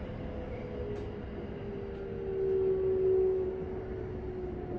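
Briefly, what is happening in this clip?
Keikyu 600 series train with Toyo GTO-VVVF traction control heard from inside the car: steady wheel-on-rail rumble with occasional clicks at rail joints.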